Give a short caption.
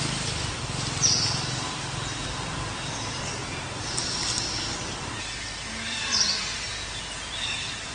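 Outdoor ambience.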